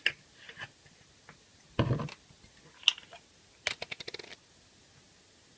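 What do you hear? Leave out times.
Small handling sounds of syrup bottles at the bowl.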